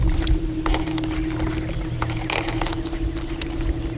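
A short falling whir near the start, then the steady hum of a bass boat's electric trolling motor, with scattered light clicks from the baitcasting reel and rod as the bait is retrieved.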